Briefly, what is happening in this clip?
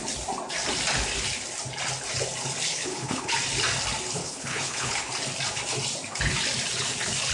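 Bathtub faucet running steadily into a tub, the stream splashing as a dog paws at it.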